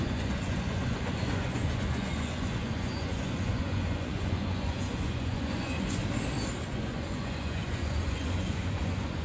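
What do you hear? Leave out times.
Union Pacific double-stack intermodal freight cars rolling past: a steady, loud rumble of steel wheels on the rails.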